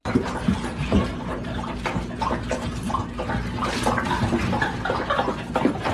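A puppy with its head in a toilet bowl, lapping and splashing the water: a run of irregular wet clicks and small splashes.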